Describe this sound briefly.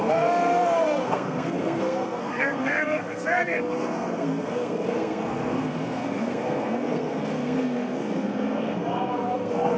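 Sprint car engines running on a dirt oval, a steady, continuous sound whose pitch wavers up and down as the car laps.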